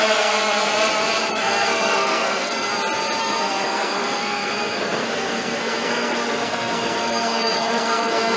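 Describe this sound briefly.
Quadcopter drone's motors and propellers making a steady, loud whining buzz of several tones that waver slightly in pitch as it lifts off and flies.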